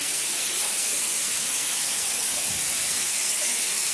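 Water pouring from a chute onto the curved blades of a low-head elliptical-core impulse water turbine, a steady rushing splash.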